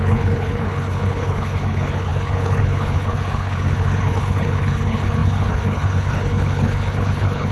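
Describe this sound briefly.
Small diesel farm tractor engine running steadily under load as it pulls a trailer of rice sacks.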